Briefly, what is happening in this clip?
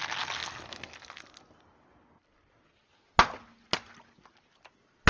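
Objects crushed one after another under a rolling car tyre: a long spell of wet squashing and crunching.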